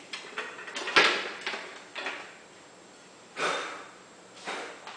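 Knocks, clicks and scrapes of a large glass chandelier panel being picked up and handled, the loudest knock about one and a half seconds in.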